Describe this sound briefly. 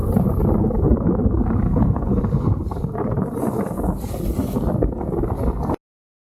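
Wind buffeting an action camera's microphone during a fast snowboard descent, a dense low rumble, with a few brief hissing scrapes of the board's edge carving through groomed snow.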